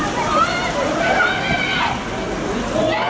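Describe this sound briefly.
Outdoor football-pitch sound: several voices shouting and calling over wind noise on the microphone.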